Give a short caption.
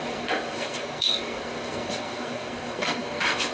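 Knocks and clicks of kitchen things being handled while milk and a metal measuring cup are fetched.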